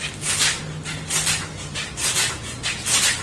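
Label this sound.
breathing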